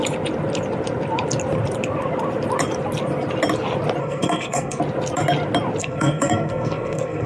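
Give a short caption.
Metal spoon and chopsticks clinking and scraping against a glass bowl during a meal of noodles, with quiet chewing.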